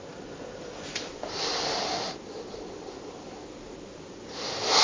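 Two breaths over quiet room tone: a soft one about one and a half seconds in and a louder one near the end.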